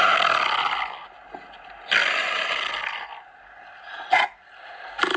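Leopard calling: two long, harsh calls of about a second each, followed by two short ones near the end.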